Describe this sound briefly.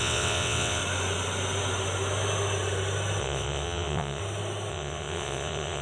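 Diesel engine of a loaded Isuzu six-wheel cargo truck running steadily as it drives past, growing louder as it comes close and easing off as it moves away.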